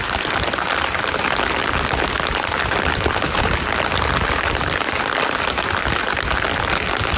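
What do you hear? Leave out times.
Heavy rain falling, a steady dense patter of many small drop impacts.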